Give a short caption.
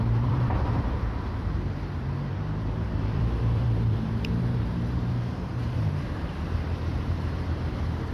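Road traffic on a wet city street.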